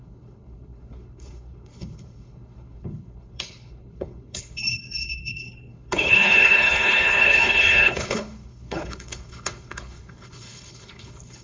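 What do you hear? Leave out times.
Zonerich 80 mm thermal receipt printer.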